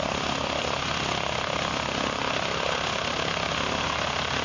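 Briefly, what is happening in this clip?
North American Harvard's nine-cylinder Pratt & Whitney R-1340 radial engine idling steadily on the ground, propeller turning.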